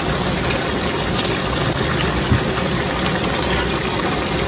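Low, steady hiss and bubble of a tomato-sauce pan of veal and peppers simmering on the stove, with one faint click about halfway through.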